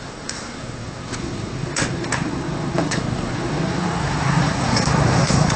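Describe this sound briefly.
Scattered faint metallic clicks and ticks from a hex key working the bolt of an aluminium solar-panel end clamp as it is tightened onto the rail.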